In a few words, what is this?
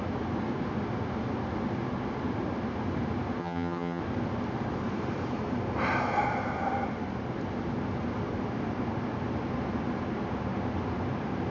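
rifle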